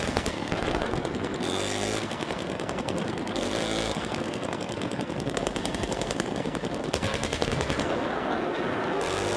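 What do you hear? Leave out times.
Sustained rapid gunfire mixed with rounds exploding on target.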